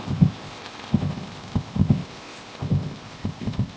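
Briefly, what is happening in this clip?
Rain falling in a gusty wind.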